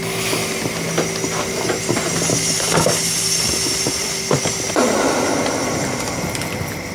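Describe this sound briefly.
A few scattered light knocks over a low steady hum.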